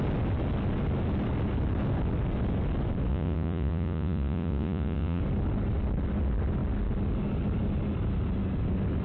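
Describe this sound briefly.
Loud, continuous motor and propeller noise of a radio-controlled FPV model aircraft in flight, heard from the onboard camera, with a steady hum and air rushing over the microphone.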